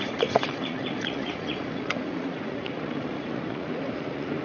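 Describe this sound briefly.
Steady rush of river water flowing over a shallow, rocky bed.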